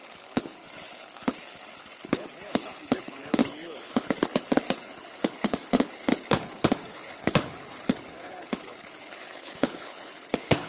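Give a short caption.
Aerial fireworks going off.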